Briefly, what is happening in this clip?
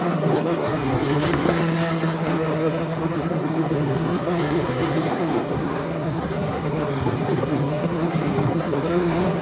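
Steady driving noise from a vehicle travelling along a snow-covered highway: tyre and road rush with a low, even engine hum.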